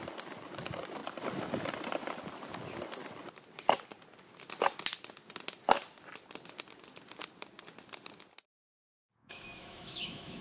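Crackling of a campfire of burning sticks and brush, with a dense crinkling texture at first and sharp pops and snaps further in; it cuts off suddenly about eight seconds in. After a moment of silence, birds chirp faintly.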